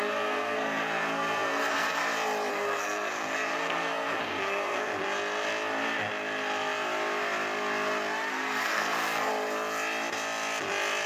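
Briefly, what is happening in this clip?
Car engine held at high revs through a long burnout, its pitch wavering up and down as the throttle is worked, over the hiss and squeal of spinning rear tyres.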